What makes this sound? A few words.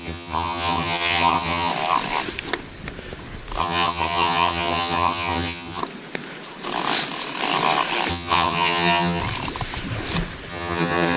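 fishing reel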